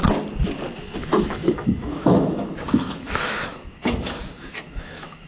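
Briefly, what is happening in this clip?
Irregular knocks, thumps and rustling as a freshly caught bullhead is handled.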